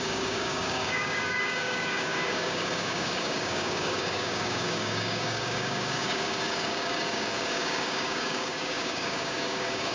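Loud, steady city street traffic: vehicle engines running and tyres hissing on a wet road.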